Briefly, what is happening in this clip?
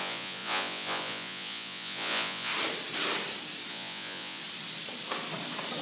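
Spray polyurethane foam gun hissing as it sprays insulating foam, the hiss swelling and dipping briefly many times.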